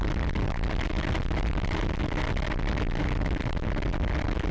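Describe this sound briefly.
Sport motorcycle engine heard from an onboard camera on the bike, running at a steady part-throttle note that slowly falls and rises again.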